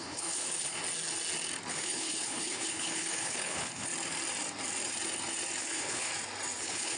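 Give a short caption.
Wood lathe running with a turning tool cutting into the spinning wood: a continuous rough scraping hiss over the lathe's steady hum.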